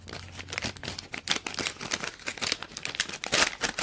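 A paper envelope being torn open right up against the microphone: a dense run of crackling rips and crinkles, loudest a little before the end.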